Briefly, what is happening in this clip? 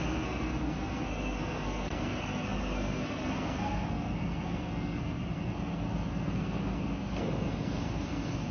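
Heavy vehicle engines, including a large forklift's, running steadily with a continuous low hum inside a ship's enclosed vehicle deck.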